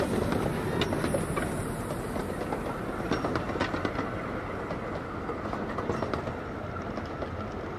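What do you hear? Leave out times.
A 15-inch-gauge 0-4-2T steam locomotive and its carriages running past, the wheels clicking and rattling over the rail joints.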